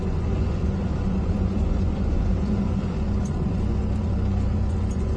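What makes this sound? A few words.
diesel engine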